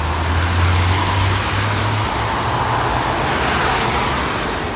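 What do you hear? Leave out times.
Roadside traffic: cars and other vehicles passing one after another in a steady stream of tyre and engine noise.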